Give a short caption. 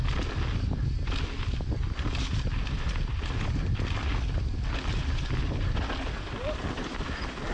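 Wind buffeting an action camera's microphone as a mountain bike rolls down a dirt singletrack, with tyre noise and the bike clattering over roots and rocks.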